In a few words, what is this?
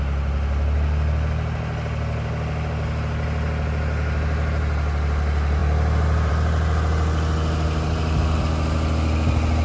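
truck engine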